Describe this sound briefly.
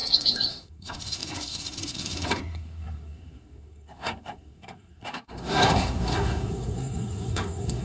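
Stick welding on steel square tubing.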